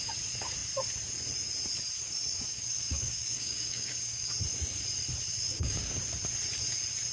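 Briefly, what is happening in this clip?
Steady high-pitched insect chirring, like crickets.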